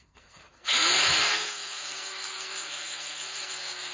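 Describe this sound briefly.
Two short clicks.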